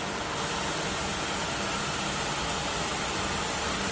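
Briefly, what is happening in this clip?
Mesh-type veneer dryer running, its rows of circulation fans and motors making a steady, loud rush of air over a low hum.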